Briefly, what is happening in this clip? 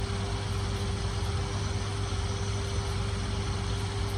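Steady low hum with a faint hiss over it, unchanging throughout.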